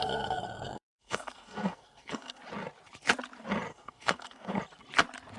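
A pig's long, rough grunt, then after a brief break a run of short animal calls, about two a second.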